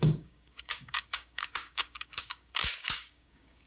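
A quick series of about a dozen sharp metal clicks and clacks as a Sig Sauer P225-A1 pistol and its extended magazine are handled, the two loudest and heaviest near three seconds in.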